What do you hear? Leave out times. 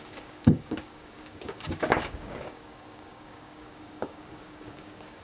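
Cat's paws thumping and scrabbling on a wooden floor as it jumps and pounces at a feather wand toy.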